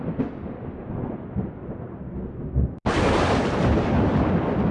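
Thunder rumbling, picked up by a security camera's microphone. About three seconds in it breaks off abruptly and a louder, sharper roll of thunder starts, beginning to fade near the end.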